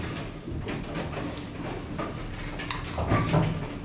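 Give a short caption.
Small metal clutch parts being handled on a steel workbench: rag wiping, rubbing and scattered clinks and knocks.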